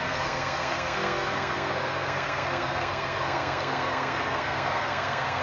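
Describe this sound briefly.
Diesel engine of a KiHa 183 series diesel railcar idling with a steady hum.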